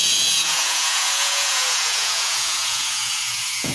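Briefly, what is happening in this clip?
Handheld electric sander worked over a sign panel.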